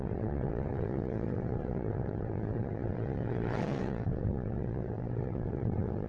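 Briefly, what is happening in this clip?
Steady road and engine rumble inside a moving car's cabin.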